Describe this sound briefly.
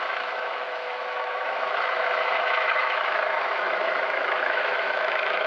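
Helicopter hovering: a steady drone from its rotor and turbine.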